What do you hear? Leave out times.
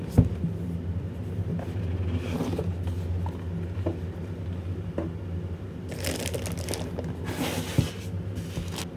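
Unboxing a keyboard: a clear plastic wrapping bag crinkling and rustling, dense foam packing inserts being handled, and a few light knocks as the box and packaging are moved, over a low steady hum.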